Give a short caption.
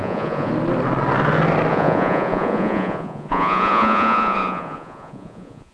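A 1955 Pontiac convertible pulling away hard: the engine revs up, rising in pitch.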